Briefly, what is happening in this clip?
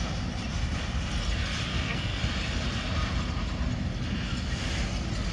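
Container freight train passing at close range: loaded flat wagons rolling by with a steady rumble of wheels on rail.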